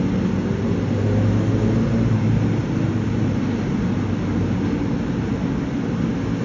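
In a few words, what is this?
background rumble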